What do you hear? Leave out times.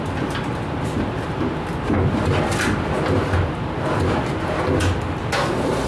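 Steel tool-cart drawers being pulled open and pushed shut while bagged parts are lifted out, heard as a series of separate clunks and knocks, about eight in all.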